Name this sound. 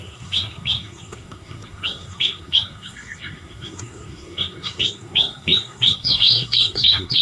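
bird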